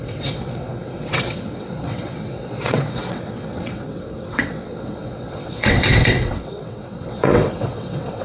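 A ladle moving in a pot of thick goat curry: faint scattered clicks, then two louder clatters about five and a half and seven seconds in.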